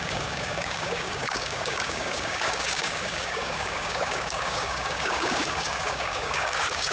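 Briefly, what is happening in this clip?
Shallow river running over stones.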